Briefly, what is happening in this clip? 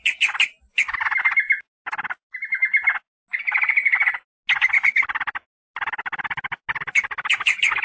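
Yellow-vented bulbuls (trucukan) chattering noisily as a lure call.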